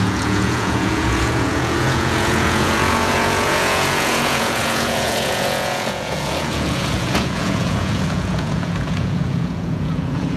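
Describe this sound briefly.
Race cars' engines running laps on a short oval. The loud running sound swells and fades, pitch rising and falling as cars pass.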